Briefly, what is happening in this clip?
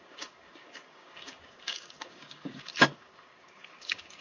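Someone eating close by: chewing.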